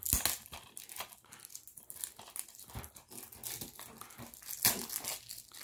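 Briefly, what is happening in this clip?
Plastic shrink-wrap on a DVD case being picked at and torn off, crinkling and crackling in scattered bursts.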